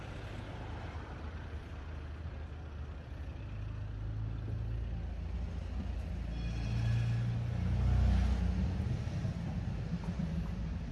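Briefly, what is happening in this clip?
City street traffic: a steady rumble of cars passing.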